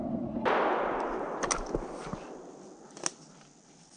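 Rolling echo of a rifle shot through the forest: the shot's tail, then a second swell of echo about half a second in that fades away over about two seconds, followed by a few faint clicks.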